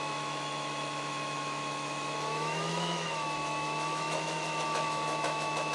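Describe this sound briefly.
Datsun Stanza's engine held at steady revs in a stationary burnout, rear tyres spinning in clouds of smoke.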